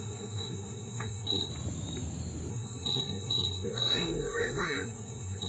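Insects calling in the garden: a steady high-pitched drone with short chirps repeating every second or so. About four seconds in, a brief pitched call bends up and down once.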